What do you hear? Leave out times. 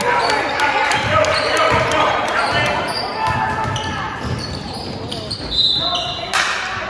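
Basketball game in a large gym: a ball bouncing on the hardwood court among the voices of spectators and players, echoing in the hall.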